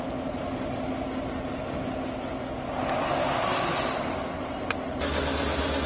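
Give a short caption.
Vermont Railway diesel locomotive running as it hauls a train of tank cars slowly past, with a steady engine note and the rumble of the train rolling by.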